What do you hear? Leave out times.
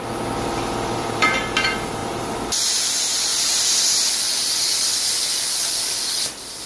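Plasma cutter slicing through a steel truck frame: a loud, steady hiss of the cutting air and arc.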